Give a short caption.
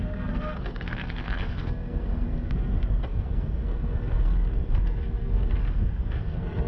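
Wind rumbling on the microphone of a moving camera, with tyre noise on a snow-dusted paved path and scattered small clicks and rattles.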